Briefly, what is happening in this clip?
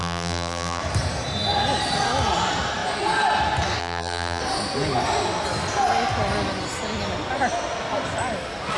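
A basketball bouncing on a hardwood gym floor amid indistinct voices of players and spectators, echoing in a large gymnasium.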